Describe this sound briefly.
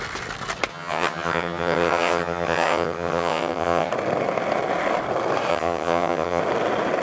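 Skateboard wheels rolling over concrete and stone paving, with sharp clacks of boards popping and landing. A few separate clacks come in the first part.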